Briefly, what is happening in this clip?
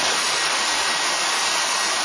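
Steady rushing noise of a mass of snow and ice sliding off a roof edge.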